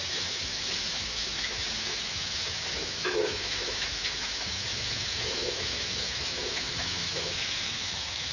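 Zucchini and onion sizzling in a hot pot while they are stirred with a spatula, a steady frying hiss with a few short scraping sounds.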